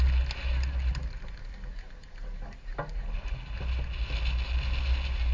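Wind buffeting the microphone: a low, uneven rumble that swells near the start and again near the end, over faint distant crowd chatter.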